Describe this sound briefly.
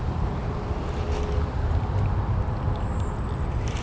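Wind buffeting the microphone: a steady low rumble.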